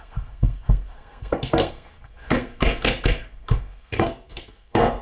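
About a dozen irregular thumps and taps as a plastic Pikachu toy figure and sock puppets knock against a tabletop while the figure is handled.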